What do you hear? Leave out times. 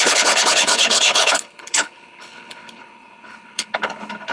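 A brass-backed crosscut backsaw cutting across a softwood board held in a bench vise. It comes in several spells of rapid, even strokes.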